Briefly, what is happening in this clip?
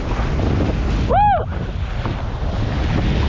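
Wind buffeting an action camera's microphone over water splashing along a Laser dinghy under sail.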